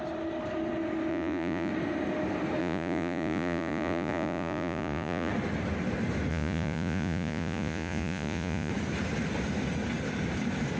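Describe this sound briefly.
3ES5K Ermak electric locomotive passing close by with a short freight train.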